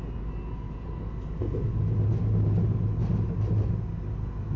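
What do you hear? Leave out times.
Electric tram running on its rails, heard from inside: a steady rumble of wheels on track with faint gliding electric motor tones.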